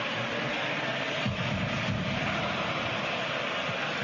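Football stadium crowd noise: a steady din of many voices from the stands.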